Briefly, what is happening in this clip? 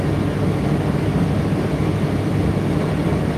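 Indesit IDC8T3 condenser tumble dryer running: a steady hum from its motor and fans as the drum turns.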